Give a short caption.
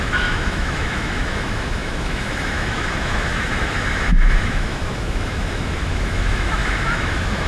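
Outdoor shoreline ambience: a steady wash of small waves on a pebble beach with wind rumbling on the microphone.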